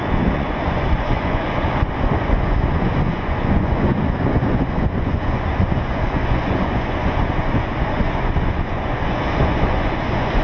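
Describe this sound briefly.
Steady wind rushing over the microphone of a camera moving at downhill longboarding speed, over a low, even rumble of wheels rolling on asphalt.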